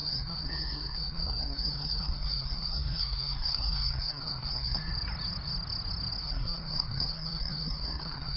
A39 highway, Aire du Jura face au Pavillon.
France, 1 May